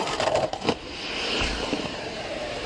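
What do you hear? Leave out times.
Skateboard wheels rolling on concrete, with several sharp pops and slaps of the board as tricks are popped and landed.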